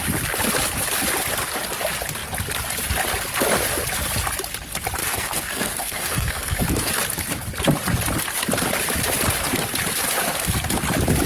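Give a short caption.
Netted fish thrashing and splashing in shallow water, a continuous wet flapping full of quick slaps, as they are thrown by hand onto a pile of fish in a wooden boat.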